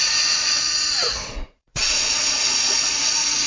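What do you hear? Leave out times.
Cordless electric screwdriver whining steadily as it backs out the bottom-plate screws.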